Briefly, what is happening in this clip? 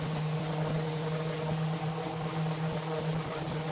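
Random orbit sander running steadily with 120-grit paper over painted, shellac-sealed MDF, taking the paint off the carved ridges.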